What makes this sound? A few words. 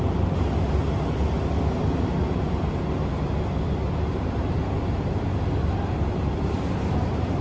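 diesel locomotive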